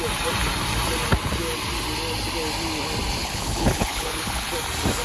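Road and tyre noise heard inside a moving car on a wet highway: a steady low rumble with a hiss of tyres on wet pavement, and a few thumps along the way.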